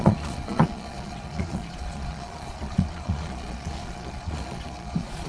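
Hands handling a grey PVC pipe fitting and a green plastic ring against a hollow white plastic tank: light rustling and scraping, with a few sharp plastic taps, two close together near the start, then one about two and a half seconds in and another about four and a half seconds in. A faint steady tone runs underneath.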